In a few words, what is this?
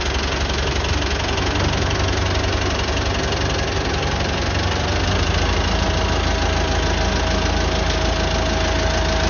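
tractor engine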